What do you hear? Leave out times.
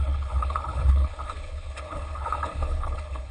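Wind gusting against the microphone in a low, uneven rumble, over the rush and splash of water along the hull of a J/80 sailboat moving under sail.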